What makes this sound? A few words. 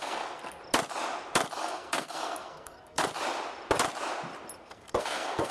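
pistol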